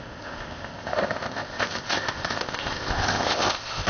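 Skateboard wheels rolling over rough, cracked concrete with a low rumble and scattered clicks, then a sharp knock near the end.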